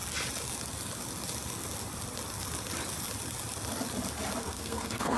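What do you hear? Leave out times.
Charcoal grill (shichirin) with chicken gizzard skewers: faint crackling over a soft hiss.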